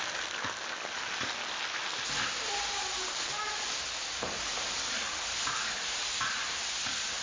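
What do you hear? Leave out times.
Preserved mustard greens (yancai) and green chilies stir-frying in a hot wok.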